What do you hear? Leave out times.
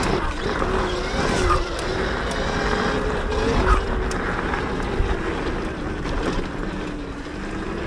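Throne Srpnt 72V electric dirt bike riding singletrack: the electric motor's whine wavers in pitch as speed changes, over the noise of tyres on dirt, with a couple of sharp clicks later on.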